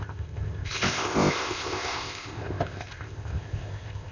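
A person jumping feet-first off a yacht into the open sea: a sudden splash about half a second in, then churning water fading over the next couple of seconds, over a steady low rumble of wind on the microphone.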